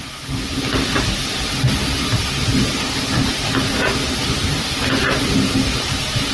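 Kitchen knife slicing button mushrooms on a plastic cutting board: faint, irregular taps of the blade meeting the board, now and then two in quick succession.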